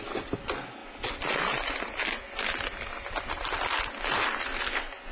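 Crinkling and rustling of a graphics card's antistatic plastic bag as it is lifted out of the box and handled, in a string of irregular crackles.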